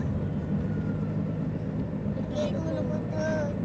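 Steady low rumble of a car's engine and tyres on the road, heard from inside the moving car. Voices talk briefly over it a little past halfway.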